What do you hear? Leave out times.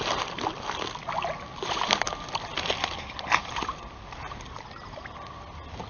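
Water sloshing and splashing in shallow stream water as a hooked brown trout is drawn in and grabbed by hand, over the steady running of the stream.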